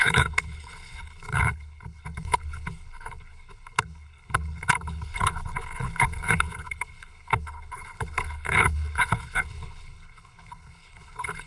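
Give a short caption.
Water splashing and rushing along a windsurf board under sail, picked up by a camera mounted on the rig, with a low rumble underneath and a few sharp knocks.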